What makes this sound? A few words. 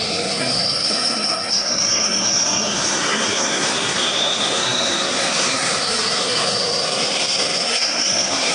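jet engine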